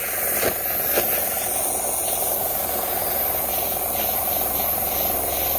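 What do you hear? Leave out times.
Handheld gas torch burning with a steady hiss as it heats the hot end of a KYG SE905 Stirling engine.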